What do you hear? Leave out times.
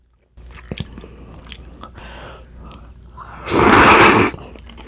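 Close-miked chewing and crunching of spicy cold buckwheat noodles and bulgogi, with many small mouth clicks and several louder bursts.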